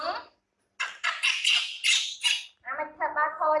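Baby macaque screeching: a short call at the start, then a loud, harsh run of rapid high-pitched calls about a second in. A woman's voice follows near the end.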